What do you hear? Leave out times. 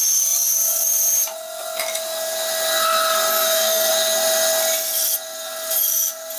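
A small electric bench saw running with a steady hum, its thin blade cutting a wooden strip to round off its corners. The cutting noise drops away briefly several times as the piece is fed and turned.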